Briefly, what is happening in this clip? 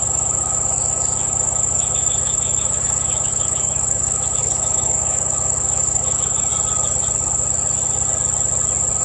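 Steady, high-pitched drone of insects in the vegetation.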